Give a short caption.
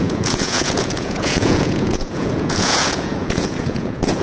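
Many fireworks going off at once: a dense, unbroken run of bangs from aerial shells and firecrackers.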